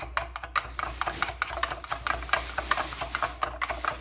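A metal spoon beating raw eggs in a bowl, clinking rapidly and irregularly against the bowl's sides and bottom, over a steady low hum.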